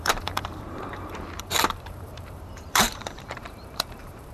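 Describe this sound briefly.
Gunshots on an outdoor firing range.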